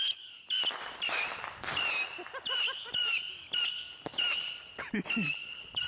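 New Year firework going off in a rapid series of sharp pops, about two a second, each with a shrill whistling tone.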